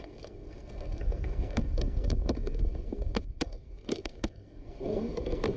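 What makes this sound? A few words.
wind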